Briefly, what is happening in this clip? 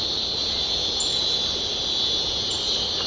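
Forest insects shrilling steadily at a high pitch, with a few faint soft taps.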